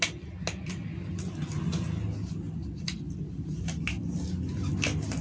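Rubber examination gloves being pulled on and worked over the fingers: irregular small snaps and rustles, over a low steady hum.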